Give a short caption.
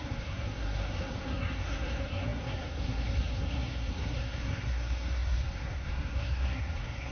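Small A9 Pro quadcopter drone's propellers humming steadily as it hovers.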